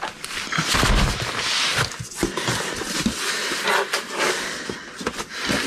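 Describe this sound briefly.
Rummaging through a cardboard box packed with coiled telephone cords and plastic bags: continuous rustling and crinkling, broken by scattered sharp knocks and clunks.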